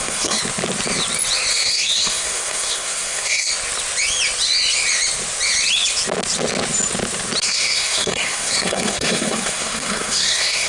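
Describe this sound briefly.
Small birds chirping and calling in the background, many short high notes scattered throughout.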